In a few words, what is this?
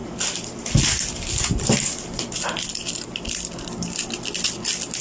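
plastic bag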